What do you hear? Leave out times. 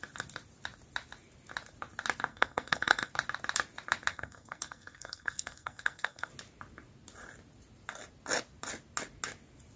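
Close-up hand work on model scenery.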